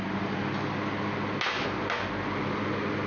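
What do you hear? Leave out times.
Hammer tapping a transfer punch to mark hole centres on steel armor plates: scattered sharp metallic taps, a few ringing briefly.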